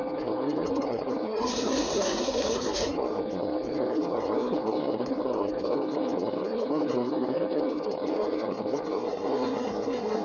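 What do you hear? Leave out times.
Electric railcar ABe 4/4 641 running steadily, heard from its driver's cab, with a constant rumble of wheels on rail.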